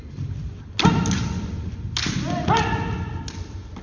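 Naginata fencers clashing: sharp strikes and stamps at about a second in, again past two seconds and near the end. Each is followed by long shouted kiai calls that ring in the hall.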